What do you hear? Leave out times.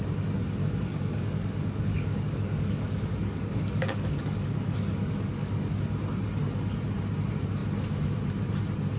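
A steady low machine hum that does not change, with a couple of faint clicks.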